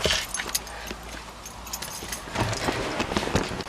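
Scattered light knocks and rustling of someone climbing into a car seat, with one sharp click or knock just before the end.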